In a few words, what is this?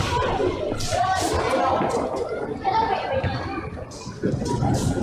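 basketball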